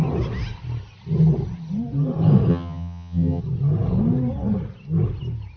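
Big cat growling in a series of short, low roars, with a brief pause about three seconds in.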